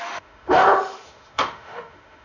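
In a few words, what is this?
router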